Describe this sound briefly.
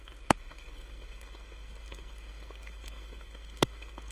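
Rain falling.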